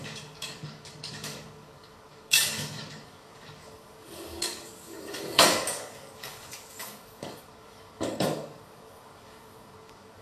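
Allen key turning a bolt in a metal rocking-chair frame joint, making small metallic clicks, followed by louder knocks and clunks as the metal frame is handled. The loudest come about two seconds in, about five seconds in, and a quick double near the end.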